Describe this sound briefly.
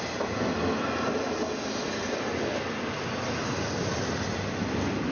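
Double-stack container well cars of a freight train rolling past: a steady rumble of steel wheels on rail.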